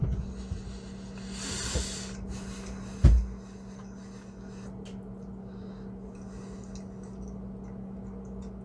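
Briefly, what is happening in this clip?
A man chewing a bite of burger and breathing.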